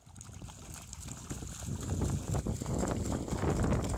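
Siberian husky pawing and stamping in a shallow rainwater puddle: quick repeated splashes that grow louder about a second in.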